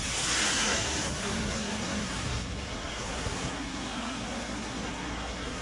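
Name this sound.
trolleybus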